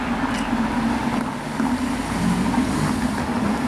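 Jaguar F-Type sports car's engine running at low revs as it drives by, a steady low drone that rises and falls slightly.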